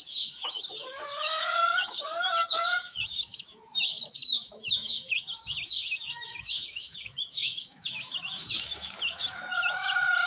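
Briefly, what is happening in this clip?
Chickens calling.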